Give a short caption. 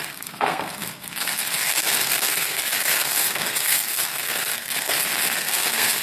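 Plastic packaging of a new car cabin air filter crinkling and rustling as the filter is handled and taken out of it, with small irregular crackles throughout.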